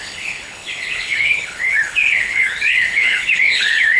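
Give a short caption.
Several birds chirping and calling, many short overlapping high-pitched calls and trills that come in waves.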